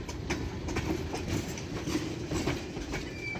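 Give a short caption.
Freight train of tank cars rolling past close by: a steady rumble with rapid clickety-clack of wheels over the rail joints, and short high squeals from the wheels now and then.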